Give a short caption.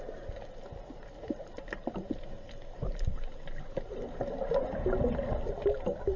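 Underwater sound.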